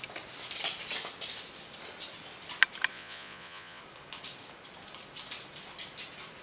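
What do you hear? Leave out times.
Ferret's and Pomeranian's claws clicking and pattering on a hardwood floor as they run about, in quick irregular runs of taps with short lulls between.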